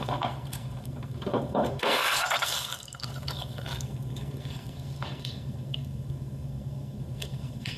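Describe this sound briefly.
Wet, sticky sounds of thick white slime glue in a glass bowl.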